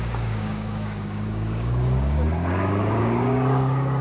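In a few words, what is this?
4WD engine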